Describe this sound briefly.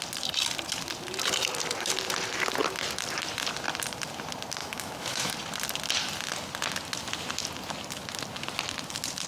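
Wood fire crackling, with dense, irregular sharp snaps and pops throughout.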